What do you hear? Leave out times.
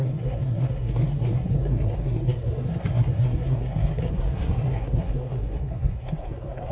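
Cyclocross bike ridden fast with a camera on its handlebar: a steady rush of wind buffeting the microphone and tyre rumble.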